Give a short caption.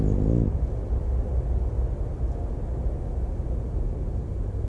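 Ruby-throated hummingbird chip calls: one sharp, very high chip.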